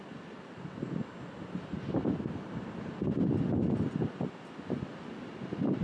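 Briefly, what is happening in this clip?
Class 390 Pendolino electric multiple unit coming in slowly over the points, a steady low rumble with a faint hum.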